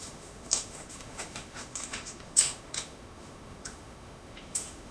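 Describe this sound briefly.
Close-miked mukbang eating sounds while working on a king crab leg: irregular wet clicks and smacks of chewing and lips.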